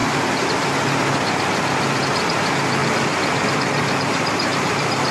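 Tractor-driven rice mill running steadily: the Sonalika DI-50 tractor's diesel engine and the mill's machinery making a dense, unbroken noise while milled rice pours from the chute, with a light fast ticking from about half a second in.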